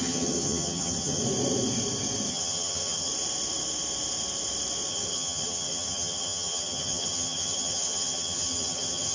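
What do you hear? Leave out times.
Steady, high-pitched chorus of crickets trilling.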